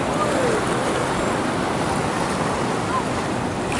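Small waves washing and lapping against the rocks of a shoreline, in a steady wash, with wind buffeting the microphone.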